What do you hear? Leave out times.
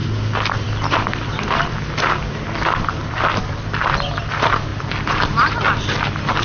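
Footsteps of a person walking on a gravel path over a steady low hum, with people talking in the background.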